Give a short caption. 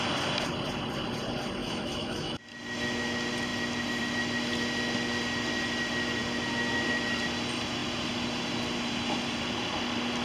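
Diesel multiple-unit trains at a station platform.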